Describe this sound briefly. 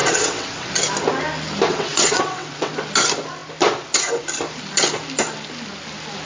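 A metal spoon stirring chopped radish and radish greens in a metal kadai: irregular clinks and scrapes against the pan.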